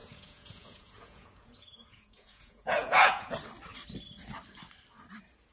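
Dogs playing: one dog gives a loud bark about two and a half seconds in, with quieter scuffling and dog noises around it.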